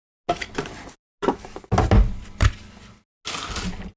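A small cardboard trading-card box being handled, with knocks and scuffs, and two heavy thumps against the table about two seconds in as it is set down.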